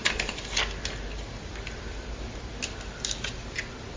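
A few light, sharp clicks as a sheet of small plastic half pearls is handled over a paper cover.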